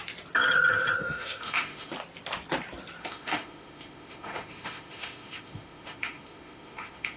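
Kittens romping with toys and a cardboard scratcher: a sharp knock about half a second in that rings briefly, then scattered light clicks, taps and scratches that thin out.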